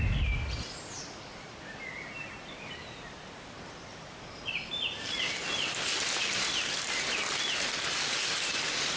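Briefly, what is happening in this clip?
Open-field ambience.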